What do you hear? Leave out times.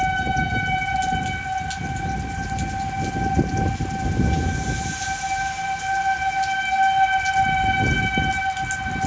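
Outdoor tornado warning siren sounding one steady tone.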